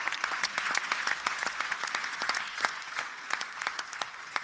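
Audience applauding, many hands clapping together, slowly dying down near the end.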